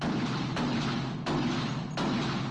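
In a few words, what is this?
pistol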